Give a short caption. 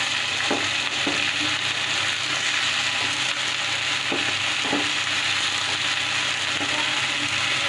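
Chopped spring onions and vegetable strips sizzling steadily in hot oil in a metal wok, with a few short scrapes of a metal spatula against the pan as they are stirred.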